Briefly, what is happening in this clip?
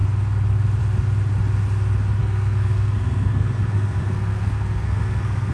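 Diesel engine of heavy earthmoving machinery working, a steady low hum that dips briefly in loudness a few times as the load changes.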